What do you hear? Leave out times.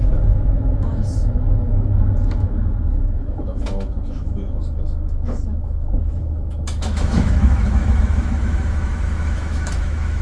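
Cabin noise of a Mercedes-Benz Sprinter City 45 minibus on the move: a steady low rumble of engine and tyres, with light interior rattles and clicks.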